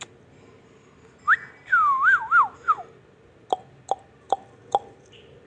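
A clear whistle wavering up and down for about a second and a half, then four short, sharp clicks evenly spaced, all aimed at a ringneck parakeet.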